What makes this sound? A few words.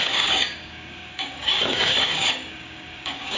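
file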